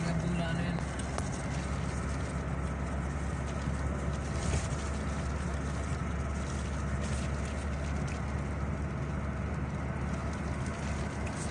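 Steady low rumble of road and engine noise inside a moving vehicle, with a single sharp click about a second in.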